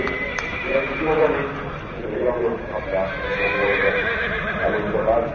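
A horse whinnying, with people talking in the background.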